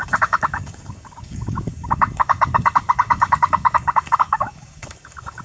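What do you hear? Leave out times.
White-breasted waterhen calls.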